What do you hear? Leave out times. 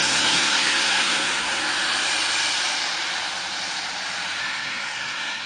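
A car passing on a wet, slushy street.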